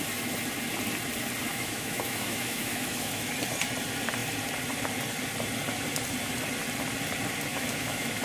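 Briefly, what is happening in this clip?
Pots at a rolling boil on the stove, a steady bubbling hiss of brown sugar syrup and of tapioca pearls cooking in water.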